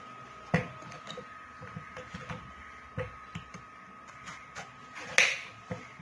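Kitchen knife cutting through peeled bottle gourd: a series of irregular crisp clicks and knocks, with a louder snap about five and a half seconds in. A faint steady high tone runs underneath.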